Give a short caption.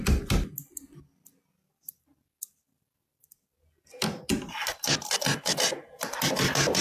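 Small neodymium magnet balls clicking and snapping together as they are pressed and pinched into place.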